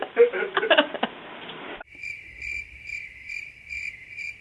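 Shower water spraying, with a man's voice, cuts off abruptly about one and a half seconds in; then a cricket chirps steadily, about two high chirps a second.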